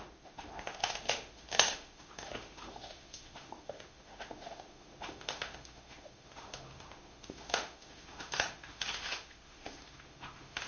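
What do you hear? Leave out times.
Dog eating raw turkey and sardine from a bowl: irregular biting, chewing and crunching, some crunches sharper and louder than others.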